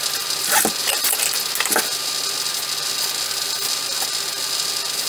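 A few short scratches and clicks of a pen and marker being handled and drawn on a wooden axe handle, bunched about a second in; after that only a faint steady hiss with a thin hum.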